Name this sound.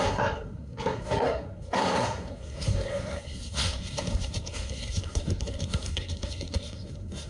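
bowl handling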